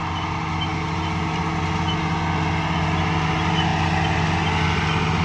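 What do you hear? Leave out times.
International Harvester 1486 tractor's turbocharged six-cylinder diesel running steadily under load, pulling a six-row planter. It grows gradually louder through most of the stretch as the tractor comes closer.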